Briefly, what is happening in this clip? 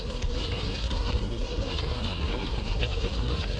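Steady wind rush buffeting the microphone during a bicycle ride, mixed with the continuous rolling noise of the bike's tyres.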